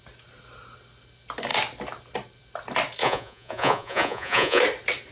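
Thin plastic water bottle crinkling and crackling in the hand while someone drinks from it, in irregular clusters of short crackles over a few seconds.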